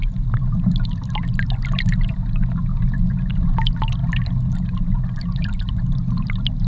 Pačkėnai, Lithuania, under bridge under water
multilayered recording. piece of concrete block with naked armature in the river. contact microphones on the armature. at the same time on the same place: hydrophone in the river.
Utenos apskritis, Lietuva, 29 November 2019, ~12:00